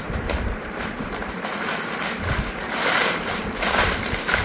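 A plastic courier mailer bag being snipped with scissors and then pulled open by hand, the thin plastic crinkling and rustling, loudest about three seconds in.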